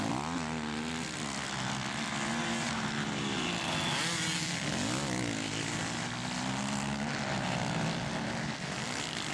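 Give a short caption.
Racing quad bike engines running hard, with their pitch rising and falling again and again as the riders rev up, shift and back off around the track.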